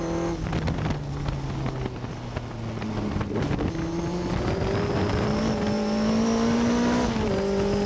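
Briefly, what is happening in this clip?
1960 Cooper T53 Lowline single-seater's engine heard on board under hard acceleration. Its pitch climbs through the gears.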